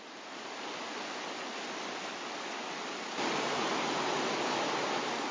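Fast, steep mountain stream rushing over rocks and pebbles, a steady rushing wash of water that gets louder about three and a half seconds in.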